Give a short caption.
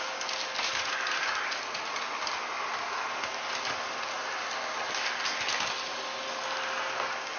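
Stick vacuum cleaner running steadily, a rushing of air with a constant whine, as its head is pushed back and forth over a shaggy rug, with scattered clicks and knocks.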